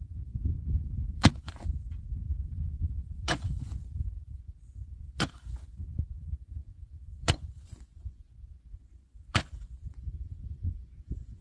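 A long-handled pick striking hard, dry earth in slow, regular blows, six strikes about two seconds apart, over a steady low rumble.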